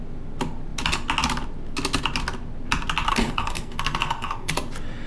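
Typing on a computer keyboard: quick runs of keystrokes in four or so bursts, with short pauses between them.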